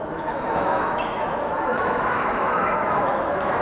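Badminton rally: a racket strikes the shuttlecock once about halfway through, and court shoes squeak briefly on the floor, over a steady murmur of spectator chatter.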